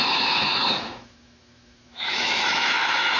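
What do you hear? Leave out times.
A woman's strong breathing through the nose, in a paced breathwork exercise.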